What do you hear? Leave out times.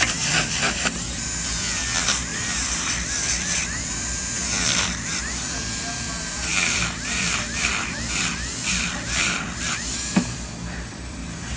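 Electric nail drill with a callus-removal bit running and grinding hardened skin around a fingernail, a steady motor hum with a whine that wavers in pitch.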